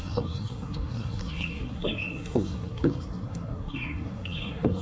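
A songbird giving short, falling chirps several times over low wind rumble on the microphone, with a few soft knocks.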